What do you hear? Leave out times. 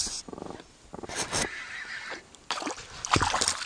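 Paddle strokes splashing and sloshing in the water beside an inflatable packraft, in irregular bursts with sharp drips and clicks.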